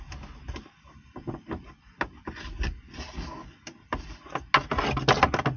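Handling noises and scattered light knocks as battery cables are tucked along the inside of a boat's hull, with a quick run of clicks near the end as a nylon cable tie is pulled tight through its ratchet.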